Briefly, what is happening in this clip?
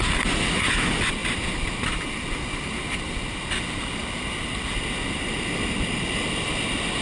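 Steady wash of breaking surf and wind, picked up through a GoPro Hero 2's microphone.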